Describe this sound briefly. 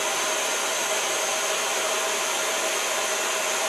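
Hand-held propane torch burning with a steady hiss, heating a thin steel revolver spring so it can be bent to shape.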